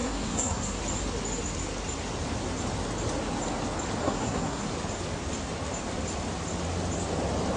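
Rustling and crunching of footsteps in dry leaf litter while a Vaterra Suburban RC crawler climbs over rocks. A low hum from its electric motor comes in near the end.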